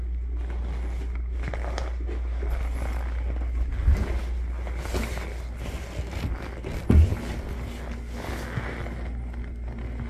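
Camera handling and rustling over a steady low room hum, with two dull thumps. The second and louder thump, about seven seconds in, comes as a mini-fridge door is pulled open, and a faint steady hum follows.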